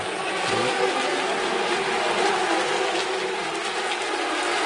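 Several small electric ECO Mini class RC racing boats running at speed on the water, a steady hissing whine of their motors and propeller spray with no letup.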